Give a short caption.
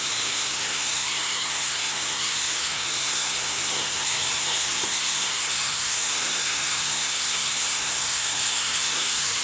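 Besan sev (gram-flour dough strands) deep-frying in hot oil: a steady sizzle that slowly grows louder, with an occasional faint pop.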